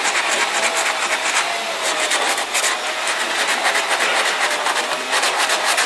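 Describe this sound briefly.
Hand sanding of a Mustang trunk lid's seam edge with an abrasive pad: fast, continuous rubbing strokes of abrasive on metal.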